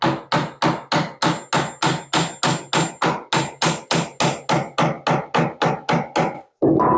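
Small 9-ounce claw hammer tapping rapidly and evenly on the end of a putty knife's handle, about five taps a second, driving the thin blade in to pop an old glued-on repair free of a carved wood cornice. The tapping stops near the end and a brief louder clatter follows.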